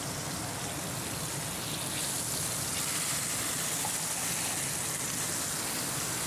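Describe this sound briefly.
Rockfish fillets frying in hot oil in a cast iron skillet: a steady, high sizzling hiss, with a few light clicks as the fillets are turned with tongs.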